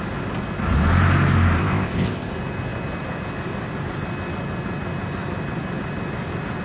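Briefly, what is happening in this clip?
Otokar M-2000 midibus's air-cooled Deutz diesel engine running steadily, heard from inside the bus as it moves through traffic.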